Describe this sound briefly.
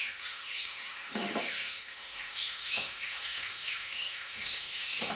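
Onions and mashed boiled potato sizzling in a nonstick frying pan.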